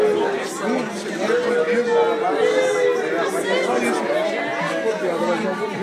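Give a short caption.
Overlapping chatter of a group of people talking at once in a large room, with no single voice standing out.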